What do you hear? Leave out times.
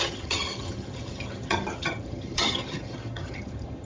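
A metal spoon scraping and clinking against a metal wok and a ceramic plate as thick-sauced pork ribs are scooped out. It comes as a string of separate clinks.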